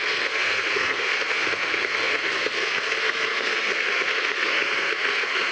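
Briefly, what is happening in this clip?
A large audience applauding: many hands clapping at once in a steady, even clatter that holds at the same level throughout.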